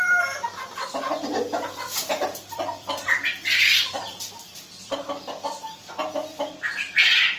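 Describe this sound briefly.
Aseel chickens vocalising.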